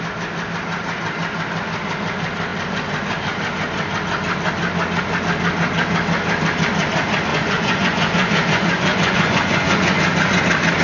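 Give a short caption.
Indian Railways ALCo diesel locomotive chugging as it approaches and runs past at close range.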